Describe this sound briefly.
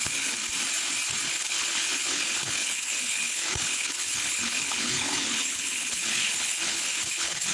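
A spring-loaded desoldering pump clicks sharply as it is cocked and fired, a few times, while solder is sucked off transistor joints on a circuit board. A steady hiss runs underneath.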